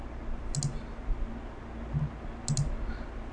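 Computer mouse clicking: three sharp clicks about one to two seconds apart, over a low steady hum.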